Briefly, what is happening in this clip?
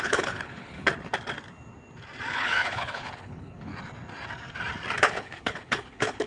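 FastLane RC stunt car driving and tumbling down concrete steps.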